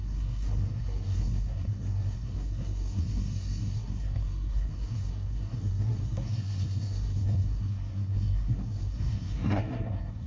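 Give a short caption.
Small outboard motor running steadily at speed on an inflatable boat, with water rushing in the wake.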